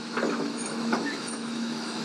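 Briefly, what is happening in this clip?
Kobelco SK200 excavator at work: its diesel engine running steadily with hydraulic hiss, while the steel bucket scrapes and knocks through rock and dirt, giving many sharp clatters of stones.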